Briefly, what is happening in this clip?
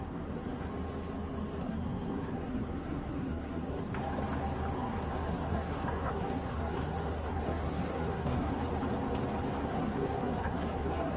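Garaetteok (Korean rice-cake) extruder machinery running with a steady hum.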